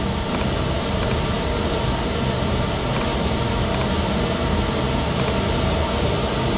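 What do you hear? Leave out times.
Pink-noise test signal playing through the room's loudspeakers, a steady even hiss.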